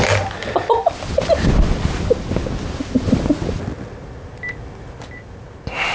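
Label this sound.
bedcovers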